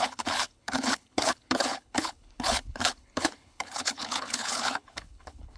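Rasping, scraping strokes repeated about twice a second, ending in one longer scrape of about a second, followed by faint scattered ticks.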